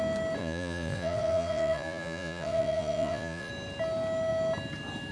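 Railway level-crossing warning siren sounding a steady two-tone high-low alternation, each tone held about three-quarters of a second; it warns of an approaching train as the barrier arms come down.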